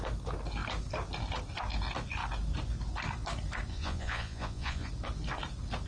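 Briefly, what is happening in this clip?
Close-miked chewing of jjolmyeon noodles with shredded raw vegetables.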